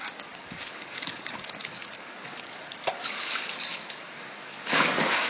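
A dog splashing into a swimming pool about four and a half seconds in: a sudden rush of water that fades over about a second. Before it, only faint scattered ticks.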